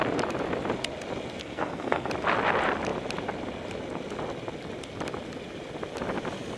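Wind buffeting the microphone of a bicycle-mounted action camera while riding, in gusts near the start, about two seconds in and near the end, over steady road noise with scattered light ticks and rattles.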